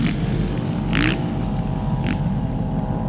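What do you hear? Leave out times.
Dune buggy's swapped-in 5.3-litre LS V8 with headers running at a steady speed as the buggy drives across sand on its first run. A few short hissing noises come through over the engine.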